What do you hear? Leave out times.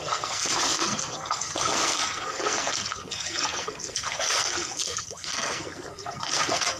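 Muddy pond water splashing and sloshing as a person wades waist-deep and sweeps a round basin through it.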